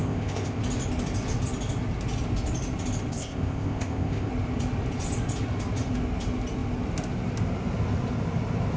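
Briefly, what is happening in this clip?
Double-decker bus in motion, heard from the upper deck: a steady hum of engine and road noise through the cabin.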